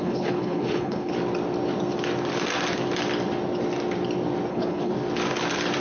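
Potato chips being chewed with the mouth closed: faint, scattered crunching that comes in two short spells, near the middle and again near the end, over a steady low hum.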